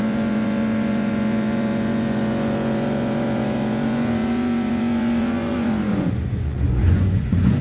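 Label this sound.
car engine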